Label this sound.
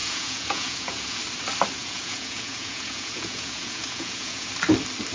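frying food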